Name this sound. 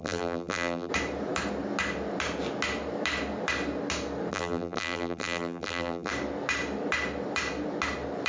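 hammer on anvil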